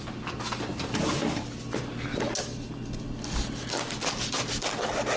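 A wide-bladed cleaver cutting through an onion and knocking on a plastic cutting board: a handful of scattered sharp knocks, most of them in the second half.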